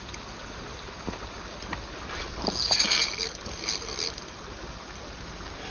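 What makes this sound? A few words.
fishing reel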